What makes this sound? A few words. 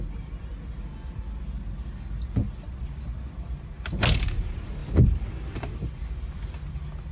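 windscreen wiper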